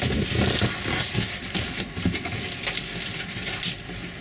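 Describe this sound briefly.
Cardboard shipping box being opened by hand: irregular rustling and tearing as the flaps are pulled open, and cardboard scraping as the inner box is slid out.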